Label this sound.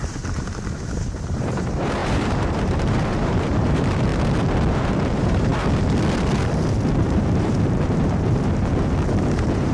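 wind and skis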